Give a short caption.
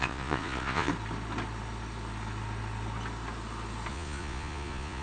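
JCB 3DX backhoe loader's diesel engine running steadily while the backhoe bucket scrapes and knocks through broken rock. Two long spells of clattering stone.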